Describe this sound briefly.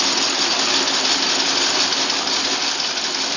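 Fiber-mill processing machinery running steadily: a continuous, even mechanical noise with no pauses.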